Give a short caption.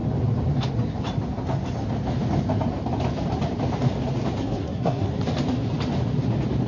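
Passenger train carriage rolling along the track, with its wheels clattering over the rail joints in an irregular run of clicks over a steady rumble, as the express pulls into a station. Heard from an open carriage doorway.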